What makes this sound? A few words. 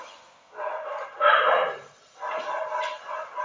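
dog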